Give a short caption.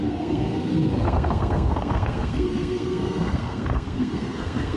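JR West 223 series 2500 electric train pulling away and running past.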